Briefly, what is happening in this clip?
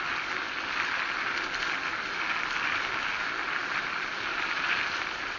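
Electric bike rolling along a forest dirt trail: a steady hiss of the tyres on dirt and gravel.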